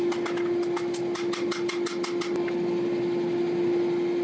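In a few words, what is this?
hammer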